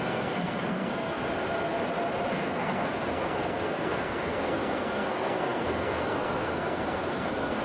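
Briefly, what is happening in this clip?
JR West 521-series electric train running through a station, loud rolling wheel-on-rail noise with a steady motor whine.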